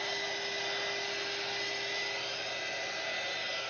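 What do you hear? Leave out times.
Electric heat gun running steadily: a continuous rush of blown air with a steady whine under it, played over wet epoxy on tumblers to pop surface bubbles.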